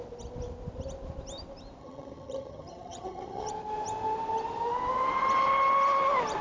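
Twin brushless electric motors of a high-speed RC catamaran whining, with no speech. The pitch holds low at first, climbs steadily through the second half as the motors spin up, is loudest near the end, then drops away. Small birds chirp throughout.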